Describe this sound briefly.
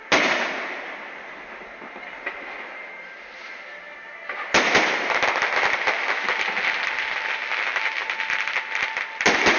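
Fireworks display.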